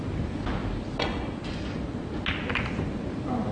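Snooker shot: the cue tip strikes the cue ball with one sharp click, and a little over a second later the cue ball clicks into the pack of reds, with a second ball-on-ball click just after.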